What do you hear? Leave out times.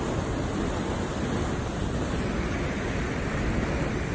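Steady rushing of churning river water, mixed with wind noise on the microphone.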